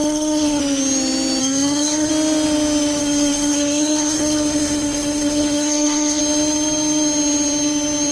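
Multirotor drone's electric motors and propellers whining steadily in flight, with the pitch dipping briefly about half a second in and then coming back up.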